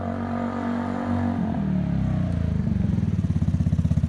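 A motorcycle engine slowing as it pulls up: its pitch drops about halfway through, then it settles into an even, rapid idle pulse.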